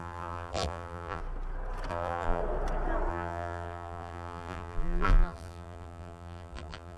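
Inside a stationary car with the engine idling: a steady low hum, broken by two sharp knocks, one about half a second in and a louder one about five seconds in.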